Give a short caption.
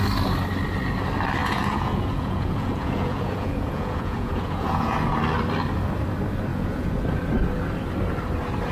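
Road noise from riding a Honda Click 125i motor scooter in city traffic.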